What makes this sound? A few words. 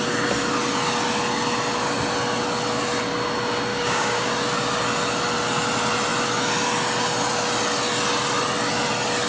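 vacuum cleaner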